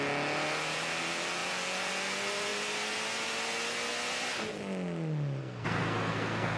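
Turbocharged 2.2-litre four-cylinder of a Mitsubishi Lancer Evolution IX RS, fitted with a G35-900 turbo, making a full-throttle dyno pull: the revs climb steadily for about four and a half seconds, then the throttle closes and the revs fall quickly before settling to a steady lower speed.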